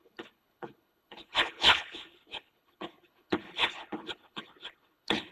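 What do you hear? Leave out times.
Chalk writing on a blackboard: a string of short taps and scratches.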